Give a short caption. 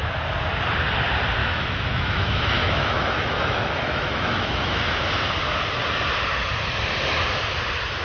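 Boeing 787-9 Dreamliner's GEnx turbofan engines running at low taxi power: a steady jet rumble and hiss with a faint high whine, slowly fading as the airliner rolls away.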